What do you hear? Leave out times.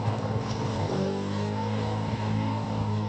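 Holden Commodore burnout car's engine held at high revs while the rear tyres spin and smoke.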